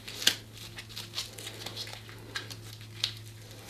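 Windlass of a knockoff CAT-style tourniquet being twisted tight on an arm: the strap and band crinkle faintly, with a few scattered clicks, the sharpest about half a second in.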